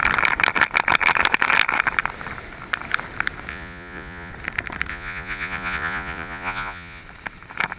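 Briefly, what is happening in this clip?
Skis sliding and scraping over groomed snow, with many sharp clicks and clatters and wind rumbling on the microphone.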